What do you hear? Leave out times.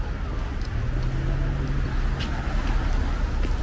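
City street traffic: cars driving past on a snowy downtown street, heard as a steady low rumble that swells as vehicles pass.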